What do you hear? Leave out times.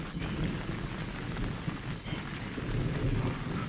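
Steady rain with scattered drops ticking sharply on a surface.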